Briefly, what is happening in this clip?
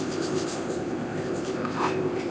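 Soft pastel being rubbed and blended into textured Pastelmat paper with a sponge-tipped tool and fingertips.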